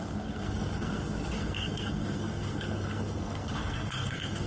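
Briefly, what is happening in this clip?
Light metal clinks and taps of titanium camping cookware.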